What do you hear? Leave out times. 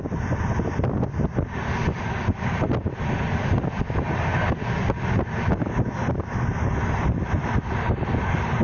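Passenger train coach running at speed, heard through an open barred window: a steady loud rumble of wheels on rail, broken by frequent sharp clacks.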